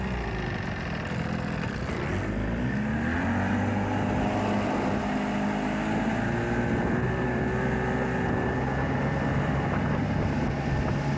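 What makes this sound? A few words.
outboard motor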